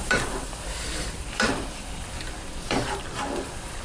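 Wooden spatula scraping and knocking against a stone-coated wok as it stirs shrimp and squid in a chilli paste sauce. The food sizzles steadily underneath, with a handful of separate scrapes about a second apart.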